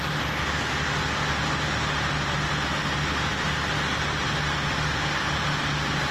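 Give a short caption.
Motorized outrigger boat (pumpboat) engine running steadily under way, a constant low drone with the rush of water and wake along the hull.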